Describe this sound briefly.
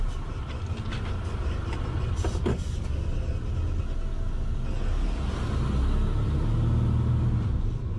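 Semi-truck's diesel engine running steadily.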